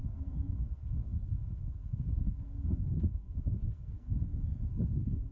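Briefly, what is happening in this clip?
Wind buffeting the microphone: a low, uneven rumble that swells and dips, with a few sharp clicks of small metal parts being handled.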